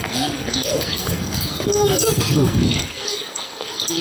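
A person's voice, talking or humming in short phrases that the speech recogniser could not make out, quieter briefly near the end.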